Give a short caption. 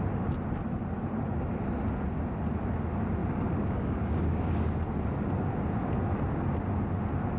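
Steady drone of a moving car's engine and tyres, mixed with the noise of surrounding traffic, picked up through an open car window.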